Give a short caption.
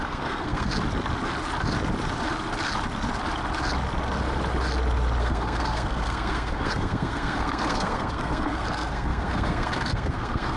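Mountain bike rolling over grass and fallen leaves on singletrack: steady tyre noise and rattle from the bike.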